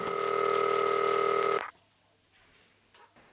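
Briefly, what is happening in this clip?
Telephone ringing over and over.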